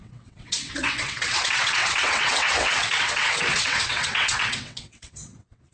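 Audience applauding: many people clapping at once, starting about half a second in, holding for about four seconds, then dying away to a few last claps.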